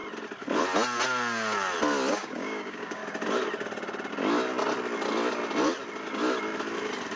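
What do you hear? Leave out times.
Dirt bike engine being ridden, its revs rising and falling repeatedly with the throttle.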